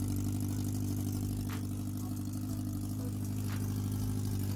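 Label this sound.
motorcycle engine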